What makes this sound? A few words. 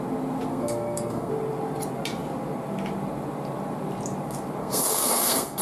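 noodle slurping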